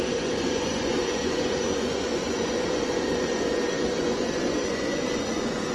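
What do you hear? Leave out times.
Hoover PowerScrub XL carpet cleaner running steadily as it cleans the carpet: a constant rush of air with a steady hum and a higher whine.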